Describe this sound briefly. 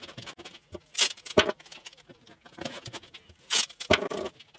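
Masking tape being pulled off the roll, torn into strips and pressed on, with spring clamps clicking into place while guitar binding is glued and taped around the edge of the top: irregular short rips and sharp clicks with quiet gaps between.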